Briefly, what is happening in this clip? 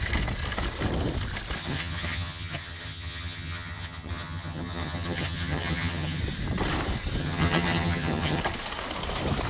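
Downhill mountain bike descending a dirt forest trail at speed: wind rushing over the camera microphone, tyres on loose dirt, and the bike rattling and knocking over bumps.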